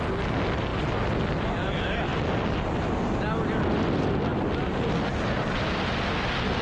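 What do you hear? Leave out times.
Wind rushing over the microphone of a wrist-mounted camera during a tandem parachute descent under an open canopy, a steady loud rush throughout. Short whooping voice calls break through it a few times.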